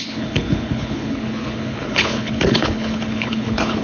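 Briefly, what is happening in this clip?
Cardboard shipping box being handled and its flaps pulled open: scattered taps and rustles.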